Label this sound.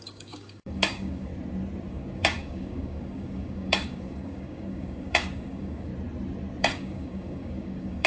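metronome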